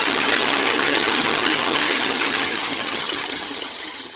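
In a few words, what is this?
stream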